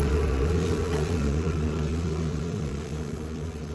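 Low steady mechanical rumble with a hum, easing off a little about three seconds in.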